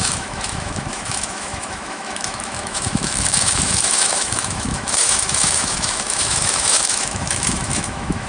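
Rustling and crinkling of a kurti and its wrapping being handled, in uneven bursts with small crackles, loudest from about two and a half to seven and a half seconds in.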